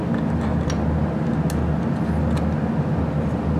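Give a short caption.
Steady hum and rush of a running heater.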